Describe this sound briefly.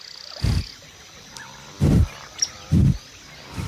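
Reindeer snuffling at a close microphone: four short, heavy puffs of breath.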